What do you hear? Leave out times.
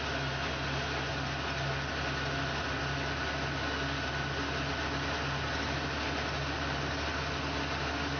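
Steady drone of a mobile crane's diesel engine with road noise, heard from inside the cab while it drives along a highway.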